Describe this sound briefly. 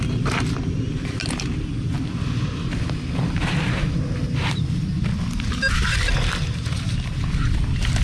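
Footsteps on dry grass and dirt, with light rustles and clicks of gear being handled.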